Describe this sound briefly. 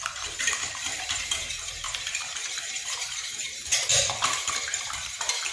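A wire balloon whisk beating eggs in a glass bowl: a steady, fast, scratchy swishing with the wires clinking against the glass.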